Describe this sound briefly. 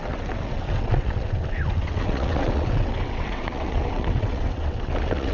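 Mountain bike descending a rough trail at speed: wind buffeting the microphone over the rumble of tyres on the dirt and gravel, with knocks and rattles from the bike over bumps.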